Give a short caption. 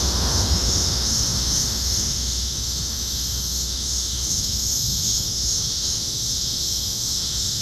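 A steady, high-pitched chorus of insects shrilling in summer vegetation.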